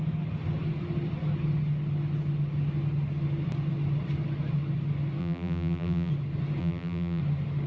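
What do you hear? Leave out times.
Jet airliner cabin noise while taxiing: a steady loud drone with a low hum from the engines and air system, holding one pitch throughout with no spool-up.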